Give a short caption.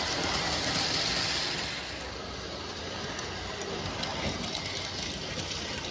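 O gauge model train, a Williams CSX diesel locomotive pulling tank cars, running on three-rail tubular track: a steady rumble of motor and wheels with scattered clicks as the wheels cross rail joints.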